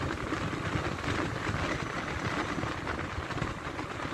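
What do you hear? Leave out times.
Steady rumble of a moving vehicle, with wind noise on the microphone.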